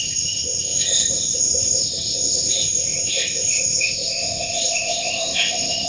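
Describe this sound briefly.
Steady high-pitched chorus of crickets or other insects.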